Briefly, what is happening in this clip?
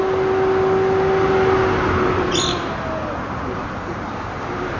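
Cat giving long, low, drawn-out yowls, the warning call of rival cats facing off over territory.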